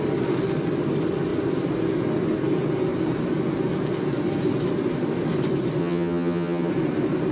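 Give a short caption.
Honeybee colony humming steadily, an even buzz with no breaks.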